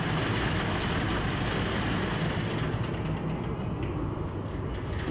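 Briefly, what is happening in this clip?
Black handwheel sewing machines running and stitching cloth.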